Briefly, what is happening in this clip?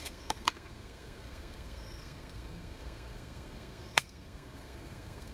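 A few sharp clicks and knocks while the catch is handled.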